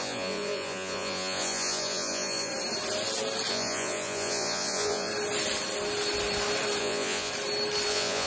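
Upright bagless vacuum cleaner running steadily on carpet, its motor hum wavering slightly in pitch as it is pushed back and forth. It sucks up small scattered bits of debris, with faint crackles as they go up.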